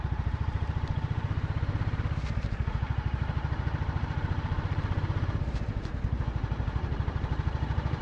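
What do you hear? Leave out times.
Royal Enfield Bullet's single-cylinder engine running steadily as the motorcycle is ridden along.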